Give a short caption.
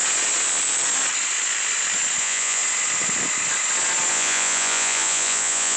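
Electric angle grinder running at full speed, its disc cutting into the steel sill of a 1999 Renault Mégane coupé with a steady high whine, to cut out the damaged section of rocker panel.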